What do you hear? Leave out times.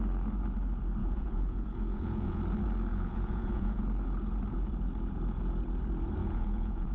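Briggs & Stratton LO206 single-cylinder four-stroke kart engines running at race pace, heard from onboard a kart. The engine note shifts with the throttle through the corners, and other karts run close ahead.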